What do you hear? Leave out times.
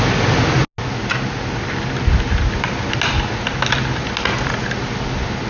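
Clear plastic SSD case clicking and snapping as it is handled and opened and the M.2 drive is taken out: about ten sharp plastic clicks, scattered, over a steady background hiss and hum.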